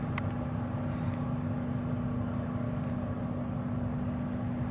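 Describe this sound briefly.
Steady low drone of the inland cargo ship Aquarant's diesel engine as it passes, holding one even hum throughout, with a few faint clicks.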